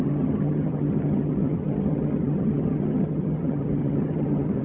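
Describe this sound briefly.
Steady cabin noise of an Airbus A319 airliner in its climb after takeoff, heard inside the cabin at a window over the wing: a deep, even rush of engines and airflow. A faint steady hum runs through it.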